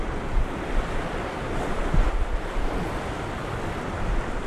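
Lake waves washing and splashing against a rocky shore, with gusts of wind buffeting the microphone.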